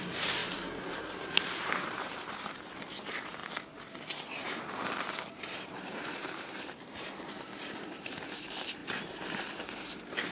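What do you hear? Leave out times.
Hands digging into and sifting a pile of crumbled, green-dyed reformed gym chalk powder: soft, continuous crunching and rustling with scattered small crackles.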